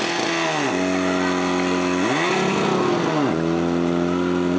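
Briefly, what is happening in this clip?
PS8 portable fire pump engine running hard.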